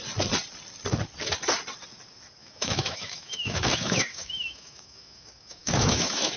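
Two junglefowl roosters fighting: repeated flurries of wing-beating and scuffling in dry leaf litter, coming in short bursts with brief pauses between clashes.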